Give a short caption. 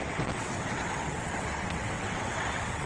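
Wind buffeting the camera microphone, a steady rumbling hiss.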